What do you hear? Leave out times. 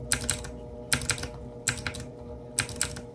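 E-Element Z-88 mechanical keyboard with blue clicky switches clacking under fast, irregular keystrokes, often several clicks in a quick cluster.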